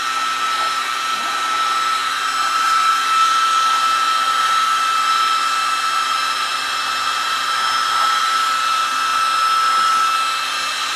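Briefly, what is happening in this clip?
Electric heat gun running steadily: its fan blows with an even rush and a constant high whine, used to soften old paint for scraping off with a putty knife.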